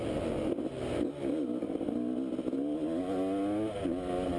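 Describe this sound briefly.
Enduro dirt bike engine running close by, its pitch rising and falling over and over with the throttle on a rough trail, with occasional knocks from the bumps.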